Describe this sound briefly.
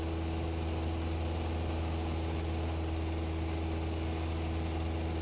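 Piston engine and propeller of a single-engine high-wing light aircraft droning steadily in flight, heard from inside the cockpit.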